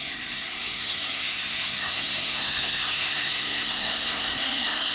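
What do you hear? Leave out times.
Power tool, most likely an angle grinder, cutting through rusted steel pipe bars for a long continuous stretch, its pitch wavering as it bites.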